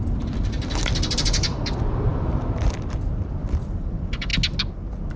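Eurasian tree sparrows chirping in two rapid bursts of sharp, high calls, the louder about half a second in and a shorter one near the end, with faint scattered clicks between.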